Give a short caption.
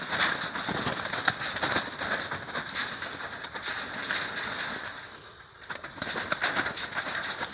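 Several Eurasian magpies chattering almost without pause, a dense rapid rattling of calls from many birds at once.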